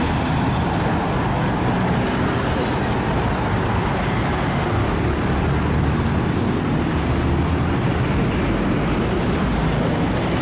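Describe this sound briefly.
Busy street traffic: cars, vans and motor scooters passing steadily with a continuous road noise.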